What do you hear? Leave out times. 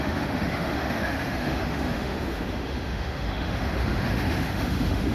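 Freight train of tank cars and covered hopper cars rolling past on the rails.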